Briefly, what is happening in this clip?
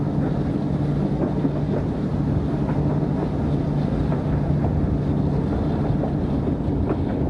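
Twin Maybach diesel engines of a British Railways Class 42 'Warship' diesel-hydraulic locomotive working hard, heard from an open carriage window.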